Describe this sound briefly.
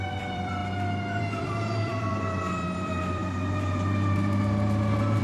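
An emergency-vehicle siren wailing.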